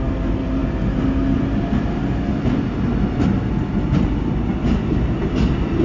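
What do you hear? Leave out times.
Freight train of container flat wagons rolling past, wheels rumbling and clicking over rail joints.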